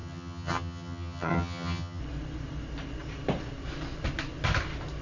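A handful of light knocks and clicks from the snails' container being handled, the two loudest about a second in and near the end, over a steady low hum.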